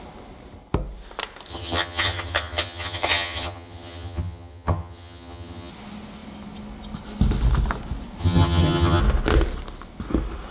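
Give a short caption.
The paper wrapper of a dark chocolate bar crinkles and tears as the bar is unwrapped.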